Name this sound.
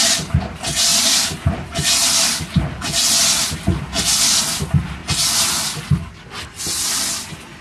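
toilet flush pump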